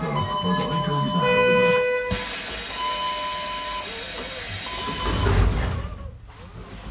Soundscapes > Urban
Budapest metro M1 historic 2 takeaway on terminal station
Historical subway train in Budapest at terminal station
terminal-station, train, people, platform, traffic, underground, Metro, Budapest, subway